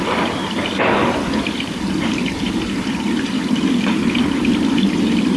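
Steady trickle of running water, with one brief louder sound about half a second in.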